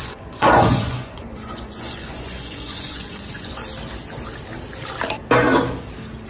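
A sharp knock just under half a second in. Then water is poured in a steady stream from a steel pot into a glass bowl of basmati rice, and near the end comes a splashing swish as a hand plunges in to wash the rice.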